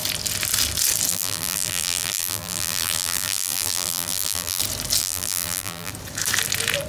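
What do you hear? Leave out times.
Crunchy scrub slime full of small beads and crystals being stretched and torn apart by hand: irregular crackling and popping with quick tearing sounds. The slime is a little stiff from too much activator.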